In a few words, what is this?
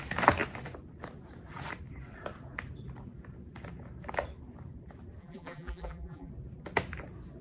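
diaper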